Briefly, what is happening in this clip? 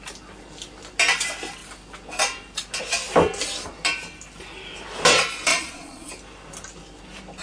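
Metal spoon scraping and clinking against a brass plate as food is scooped up.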